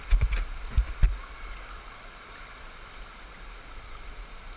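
Steady rushing of a whitewater river rapid, with a few low knocks and thumps in the first second and a half.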